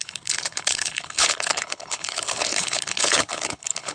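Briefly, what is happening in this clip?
Foil wrapper of a Skybox Metal hockey card pack being torn open and crinkled by hand, a dense run of crackles, as the cards are slid out of the wrapper.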